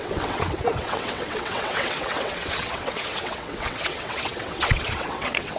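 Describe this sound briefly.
Shallow stream running over rocks: a steady babble of water with scattered small splashes.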